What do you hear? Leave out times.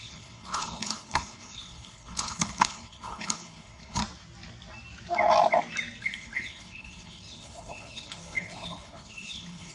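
Long-tailed macaque troop calling: short chirps keep repeating.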